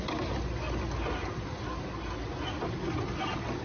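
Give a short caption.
Traxxas TRX-4 Defender RC crawler's tyres and chassis knocking and scraping on rocks as it climbs.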